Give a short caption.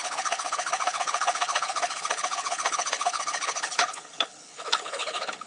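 Hand saw cutting into a clamped block of wood in fast, even back-and-forth strokes.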